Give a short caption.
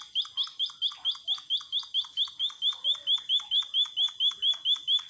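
A caged munia singing.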